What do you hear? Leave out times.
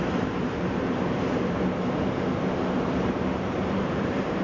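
Montreal Metro MR-73 rubber-tyred train running through the tunnel, heard from inside the car: a loud, steady rumble and rush with a faint low hum.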